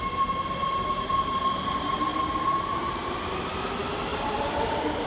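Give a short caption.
LA Metro Breda A650 subway train accelerating out of the station.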